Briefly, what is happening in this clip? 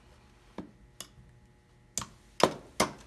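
A claw hammer drives nails into a glued-up wooden block.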